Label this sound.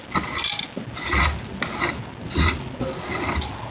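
glass fragments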